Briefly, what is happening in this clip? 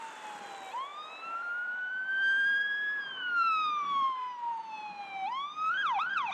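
Fire engine siren approaching through passing traffic.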